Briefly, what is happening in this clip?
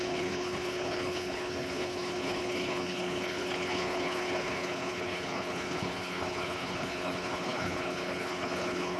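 Outboard motor of a small boat running steadily at a constant cruising speed.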